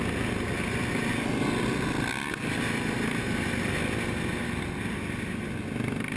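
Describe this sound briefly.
Engines of a pack of sport motorcycles and quad ATVs running together on the move, heard from a rider's helmet over steady rushing noise.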